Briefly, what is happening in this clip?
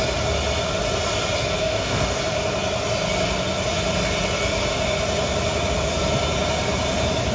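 Steady machine noise: a constant mid-pitched whine over a low rumble, unchanging throughout.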